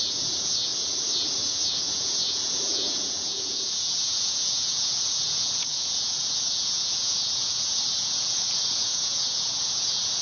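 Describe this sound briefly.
A loud, steady, high-pitched insect chorus buzzing in a meadow, typical of late-summer cicadas and katydids.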